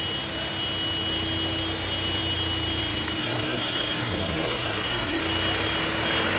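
Vehicle engines running steadily in floodwater, with a constant hum. A box truck passes close by near the end, pushing through the water, and the noise swells slightly.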